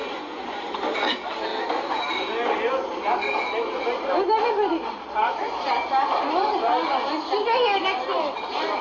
Sound effects > Human sounds and actions
family shopping
family vacation walking outlets.
shop, public, vacation, family